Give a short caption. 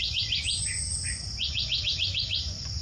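Tropical forest insects and birds: a steady, high-pitched insect drone of crickets or similar insects all through.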